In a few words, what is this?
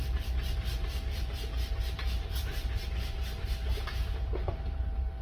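squeegee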